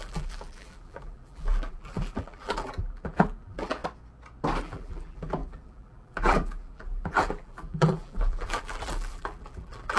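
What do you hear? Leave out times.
Plastic wrapping being torn and crinkled off sealed trading-card boxes, with cardboard boxes being handled: irregular sharp crackles and rustles.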